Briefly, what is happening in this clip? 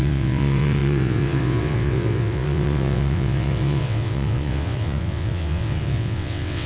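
Side-by-side UTV engines running at low crawling speed over rock.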